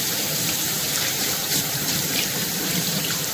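Kitchen tap running steadily into the sink while a person washes their hands under it.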